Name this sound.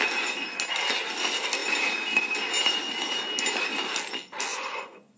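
metal cups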